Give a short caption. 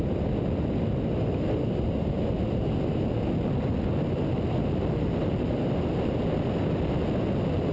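Off-road race truck driving hard at speed: a loud, steady rumble of engine and rough dirt track.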